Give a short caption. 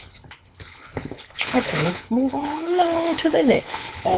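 Plastic shopping bag and packaging crinkling and rustling in irregular bursts as items are rummaged through and handled.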